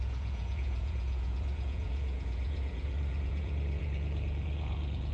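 A car engine idling close by: a steady, deep rumble.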